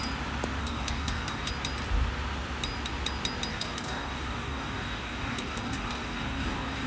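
Hand hammer tapping a red-hot steel chef's knife blade on the anvil in quick runs of light blows, about five a second, each with a short metallic ring: the smith is cleaning up the blade's edge profile, done on the anvil because the edge was left thick. The blows come in three runs and a last short one, then stop about five and a half seconds in.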